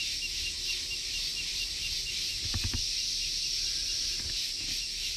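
Steady high-pitched chorus of insects such as crickets or cicadas. A brief low bump comes about two and a half seconds in.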